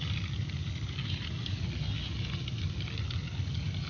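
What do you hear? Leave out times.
Wind buffeting the microphone outdoors, a steady low rumble.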